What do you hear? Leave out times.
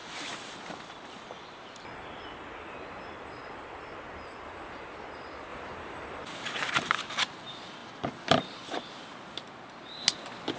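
Clicks and knocks of things being handled and set down on a camp table.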